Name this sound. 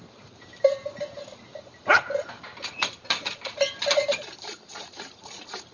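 sheep bell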